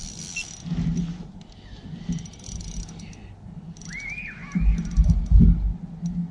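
Spinning reel being cranked on a fishing rod, giving runs of fine ticking clicks. A short high chirp comes about four seconds in, and dull knocks of the rod and camera being handled come near the end.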